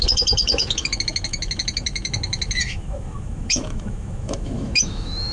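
Lovebirds chattering: a fast run of shrill chirps for about three seconds, then a few sharp single chirps and a short whistle.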